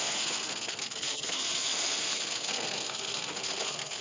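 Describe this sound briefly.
Heavy rain pelting the car's roof and windshield, heard from inside the car: a dense, steady hiss thick with tiny taps.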